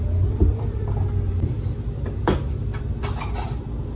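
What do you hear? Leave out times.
Crisp snaps and rustles of leaves being pulled off a head of white cabbage, with a few sharp cracks scattered through.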